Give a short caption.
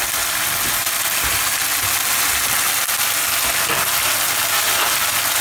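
Sauce with sliced vegetables sizzling in a frying pan on a gas hob as it comes up to heat, a steady hiss that grows slightly louder.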